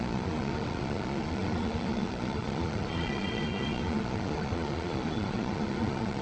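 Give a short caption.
WAP-7 electric locomotive's horn.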